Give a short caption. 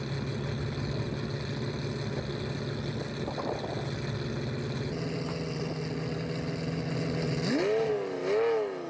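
Ferrari sports car engine running steadily.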